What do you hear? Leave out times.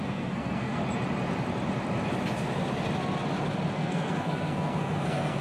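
Diesel freight locomotive running with a steady low engine drone as it approaches, sounding its horn: one short blast.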